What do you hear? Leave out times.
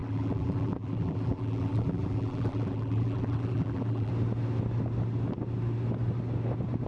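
Tuk-tuk engine running steadily under way, heard from the open passenger cab with wind and road noise.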